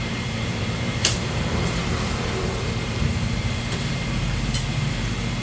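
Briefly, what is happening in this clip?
Steady low machine hum with a thin high whine, typical of kitchen refrigeration or air conditioning.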